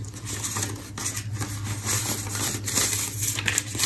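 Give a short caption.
Paper US dollar bills rustling and flicking as a stack of cash is counted by hand, many short crinkles one after another, over a low steady hum.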